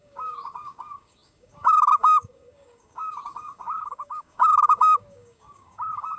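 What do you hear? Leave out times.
Zebra dove (perkutut) cooing.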